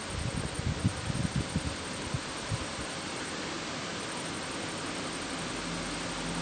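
Night outdoor ambience: a steady hiss with an insect chirring in a high, finely pulsing band that breaks off briefly about a second in and again near the middle, and low rumbling flutters during the first few seconds.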